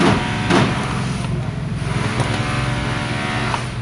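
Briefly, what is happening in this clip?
Honda CRF150's single-cylinder four-stroke engine running after a clutch lining replacement.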